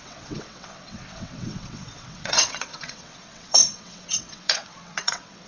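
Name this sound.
hand tool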